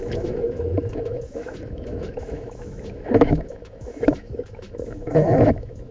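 Underwater water noise heard through an action camera's housing as a diver swims: a steady muffled wash with a faint hum, broken by three short gurgling bursts of water movement about halfway through.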